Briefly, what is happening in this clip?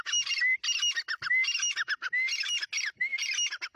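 Grey francolin calling.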